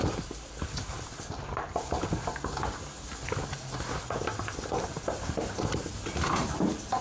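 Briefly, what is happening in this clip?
Bare hands mixing and squeezing seasoned goat meat in a stainless steel bowl: irregular wet squishes and clicks.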